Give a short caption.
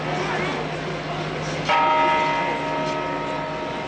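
The great bronze bell on top of Venice's Torre dell'Orologio, struck by the hammers of its two bronze figures.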